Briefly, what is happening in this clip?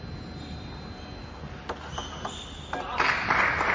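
A few sharp clicks of a table tennis ball bounced before a serve.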